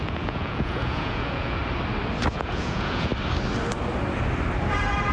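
Steady low rumble of city traffic, with a brief pitched tone about four and a half seconds in.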